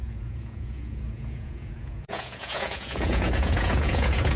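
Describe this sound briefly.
Mopar big-block V8 idling steadily with a low, even rumble.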